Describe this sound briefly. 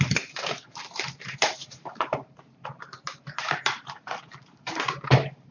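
Cardboard hobby boxes of 2019-20 Upper Deck SPx hockey cards being handled and opened by hand: irregular rustling, scraping and crinkling of card stock and wrapper.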